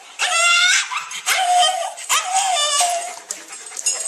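Small Pekingese-type dog whining and yipping in excitement at the prospect of a walk: a string of four or five high cries, the first and longest about half a second in, its pitch rising.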